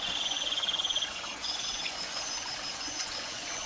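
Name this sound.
cricket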